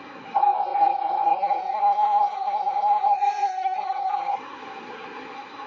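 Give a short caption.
Two-tone fire-dispatch page over the radio.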